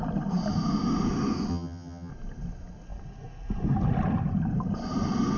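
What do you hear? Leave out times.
Scuba diver breathing through a regulator underwater.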